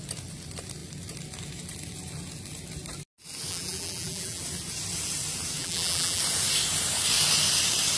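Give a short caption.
Thick beef steaks searing on a flat steel teppanyaki griddle, sizzling steadily.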